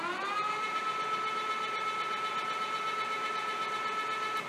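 1980 LeBlond Regal Servo Shift engine lathe's headstock and chuck spinning up to its top speed of 1800 RPM with a high whine. The whine rises in pitch in the first half second, holds steady, and starts to fall near the end as the spindle begins to slow.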